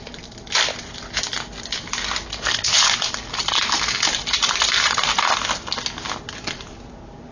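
Foil wrapper of a Pokémon TCG booster pack crinkling and tearing as it is ripped open and the cards are slid out, a dense run of crackles that stops about six and a half seconds in.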